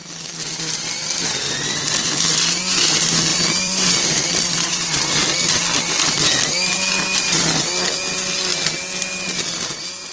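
Makita DUR187LZ 18V cordless brushless line trimmer running with its nylon line cutting through dense nettles and weeds. The motor's whine dips in pitch several times and recovers as the head meets thicker growth, over a crackle of stems being struck.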